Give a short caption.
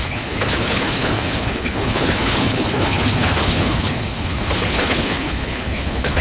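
Double-stack intermodal well cars of a freight train rolling past loudly: steel wheels clicking over the rail joints in a steady, repeating clickety-clack over a continuous rolling rumble.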